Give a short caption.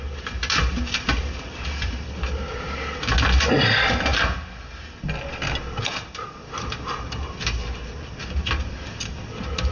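Small metal pressure-pump parts clinking and being set down against a metal pan and workbench, with scattered sharp clicks and handling knocks.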